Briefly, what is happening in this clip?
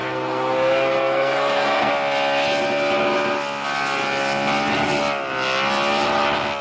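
Holden VK Commodore burnout car's V8 held at very high revs for a long burnout.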